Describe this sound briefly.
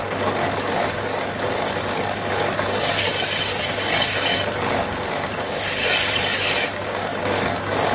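Linisher (abrasive belt grinder) running on its electric motor with a steady hum.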